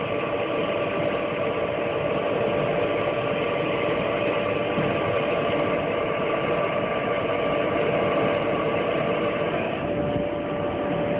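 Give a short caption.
Vertical automatic glass sandblasting machine running.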